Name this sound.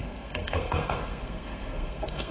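kitchen utensils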